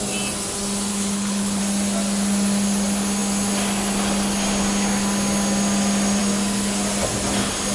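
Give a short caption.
Five-axis CNC router running, its spindle giving a steady hum while it machines a block held in a vise.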